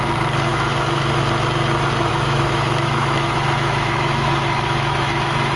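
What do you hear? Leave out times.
A Central Machinery 1x30-inch belt sander is switched on with a click.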